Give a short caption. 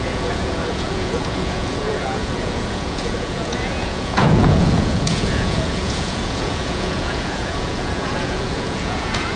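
A diver entering the pool.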